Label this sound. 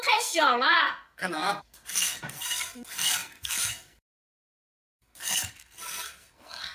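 scraping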